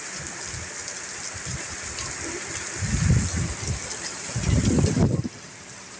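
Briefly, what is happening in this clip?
Steady rain falling on a railway platform and tracks, a constant hiss with scattered drop ticks.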